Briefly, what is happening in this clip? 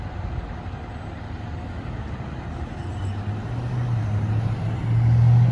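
FDNY fire trucks pulling out with engines running loudly under a siren that slowly rises and falls in pitch.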